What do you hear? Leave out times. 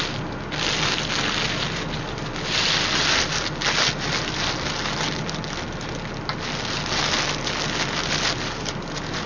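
Clear plastic bag crinkling and rustling in uneven bursts as it is pulled and worked off a long rifle.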